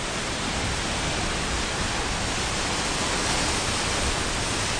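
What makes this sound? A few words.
ocean surf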